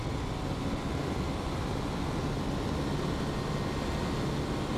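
Bajaj Pulsar NS200's single-cylinder engine running steadily near 9,000 rpm in sixth gear, still slowly gaining speed at about 120 km/h near the bike's top speed, with wind rushing over the microphone.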